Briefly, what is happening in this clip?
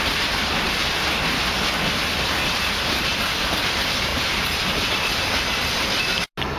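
Railway wagons rolling past close by, a steady loud rumble and rush of wheels on rail.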